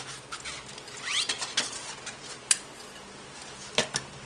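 Handling noise from a Swiftech Apogee Drive II water-block-and-pump unit as it is turned over and set down on a table: scattered sharp clicks and taps, with a short rising squeak about a second in and a louder knock near the end as it is put down.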